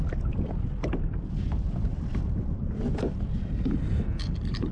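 Wind rumbling on the microphone and water moving around a fishing kayak, with scattered small knocks and clicks.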